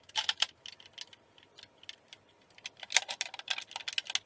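Light plastic and metal clicks and taps as the removable engine cover is worked back onto a 1:18 model of the Cadillac Northstar LMP race car, in two clusters: about half a second in and around three seconds in.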